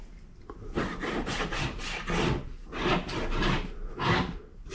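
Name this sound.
paintbrush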